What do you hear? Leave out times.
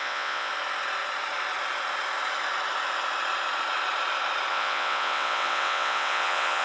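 H0 model diesel locomotive running with its sound decoder's engine sound and the rattle of the running gear, growing steadily louder.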